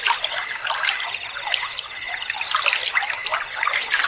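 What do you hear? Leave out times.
Flowing river water trickling and splashing, with a steady high, fast-pulsing trill of night insects over it.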